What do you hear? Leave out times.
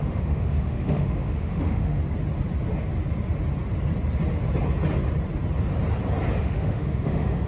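JR West 225 series 5000 subseries electric train running at speed, heard from inside a passenger car: a steady low rumble of wheels on rail with scattered faint clicks.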